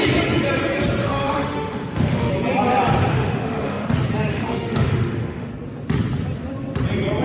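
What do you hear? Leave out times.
A basketball bouncing on a gym floor as it is dribbled, a handful of sharp irregular thuds, under indistinct voices of spectators and players talking and calling out.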